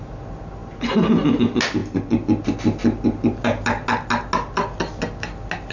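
A man laughing hard: a long run of rapid ha-ha bursts, about four a second, starting about a second in and dying away near the end.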